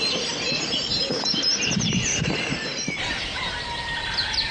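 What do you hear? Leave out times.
Dawn chorus.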